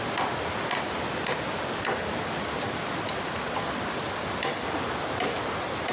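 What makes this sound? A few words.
hammering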